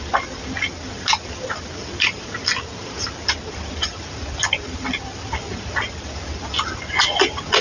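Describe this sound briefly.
Close-miked eating by hand: many irregular wet mouth clicks and lip smacks while chewing fish curry and rice, with fingers squishing rice in the curry.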